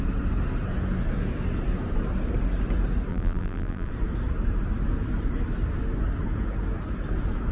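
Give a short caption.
City street traffic noise: a steady rumble of passing cars.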